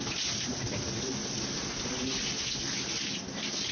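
Water running from a wall tap into a tiled ablution trough, splashing as hands are washed for wudu. The tap is turned on about a quarter second in and runs steadily.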